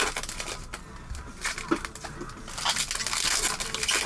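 Foil wrapper of a Panini Prizm retail basketball card pack crinkling as it is torn open by hand, with crinkling near the start, a quieter stretch in the middle, and more crinkling toward the end.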